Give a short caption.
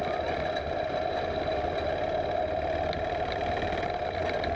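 Mini bike's small engine running steadily as it is ridden, a constant drone that holds the same pitch throughout.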